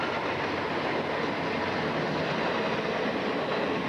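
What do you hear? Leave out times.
Conrail diesel locomotive passing close at speed, its engine and wheels on the rails making a loud, dense rush.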